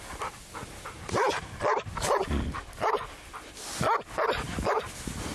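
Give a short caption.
Hovawart dog barking repeatedly in quick runs of short barks while fighting wild boar.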